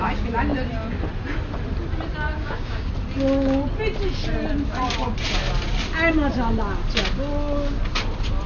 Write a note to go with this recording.
a small weekly market recorded in the morning time, project: :resonanzen - neanderland soundmap nrw: social ambiences/ listen to the people - in & outdoor nearfield recordings